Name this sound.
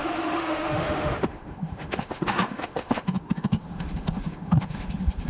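handling noise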